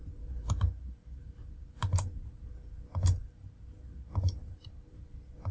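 Computer mouse clicks, five in all, about one a second, each adding another button to the row.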